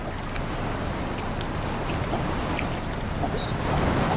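Wind and lapping water over a rippled pool, with a few short, very high bird chirps and one longer high note in the middle.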